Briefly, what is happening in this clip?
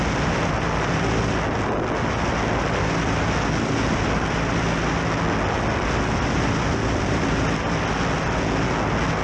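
Legal Eagle ultralight's flat-twin engine and wooden propeller running steadily in flight at an even pitch, under a constant rush of wind noise.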